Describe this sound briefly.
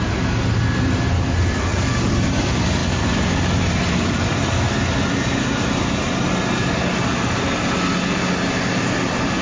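Class 37 diesel-electric locomotive's English Electric V12 engine running with a steady low rumble.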